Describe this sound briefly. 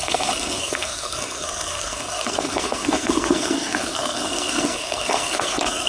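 Water running from a garden water tank's brass tap and splashing over grapes in a plastic punnet, with a few sharp clicks.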